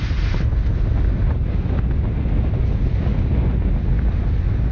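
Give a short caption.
Wind buffeting the microphone of a camera mounted outside a moving car, over a steady low rumble from the 2003 Subaru Forester on the road. Gusts of higher hiss come and go a few times.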